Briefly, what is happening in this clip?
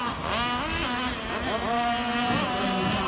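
Several radio-controlled racing boat engines running together, their pitch rising and falling as the boats accelerate and turn on the course.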